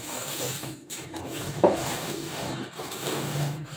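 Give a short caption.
Plastic bags and a woven plastic sack rustling and crinkling as they are pulled open and handled, with a few sharper crackles.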